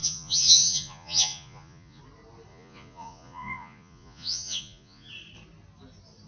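Infant long-tailed macaque crying in short, shrill, high-pitched shrieks: a cluster in the first second and a half and another about four and a half seconds in.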